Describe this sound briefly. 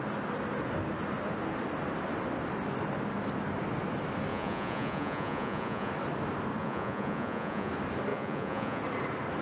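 Volvo EC 700 B long-reach demolition excavator working, its Volvo D16 diesel engine running steadily under load while the high-reach arm works at the concrete.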